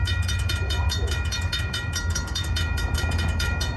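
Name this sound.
crossing bell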